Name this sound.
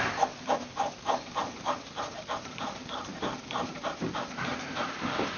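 drill chuck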